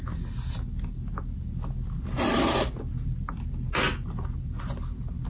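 Leather lace drawn through a lace hole in a Rawlings glove's web with a metal lacing needle: a rubbing pull lasting about half a second, midway through. About four seconds in comes a single sharp click, the loudest sound.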